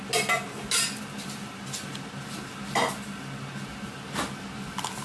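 A handful of sharp clicks and taps as small hard makeup items are handled against a plastic slime tub. The loudest comes about three seconds in, and a steady low hum runs underneath.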